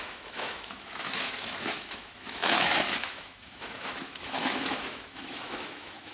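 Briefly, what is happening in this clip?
Plastic bubble wrap crinkling and rustling in repeated surges as it is pulled off a tall glass vase.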